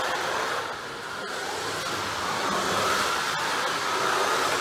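Scalextric Mini Cooper slot cars' small electric motors whirring as they run round the track, the pitch rising and easing with the hand throttles, with a few light clicks.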